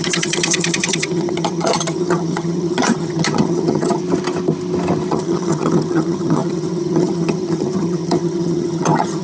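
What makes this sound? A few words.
power tool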